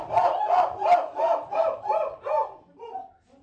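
Performers' voices making short, repeated calls that rise and fall in pitch, about three a second, tailing off and dying away about two and a half seconds in.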